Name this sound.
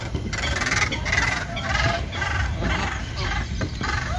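goose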